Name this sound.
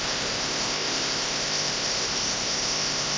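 rain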